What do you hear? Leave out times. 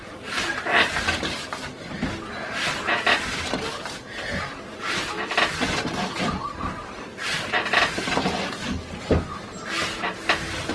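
Kitchen handling sounds of dough being worked on a board.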